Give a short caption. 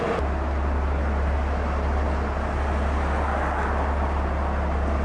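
Steady low rumble of ships' diesel engines, with a droning hum on top.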